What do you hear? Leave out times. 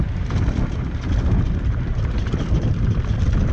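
Wind buffeting the microphone of a mountain biker's camera on an enduro descent, over the continuous rattle and clatter of the bike and tyres on rough trail.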